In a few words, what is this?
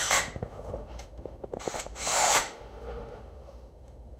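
ratchet wrench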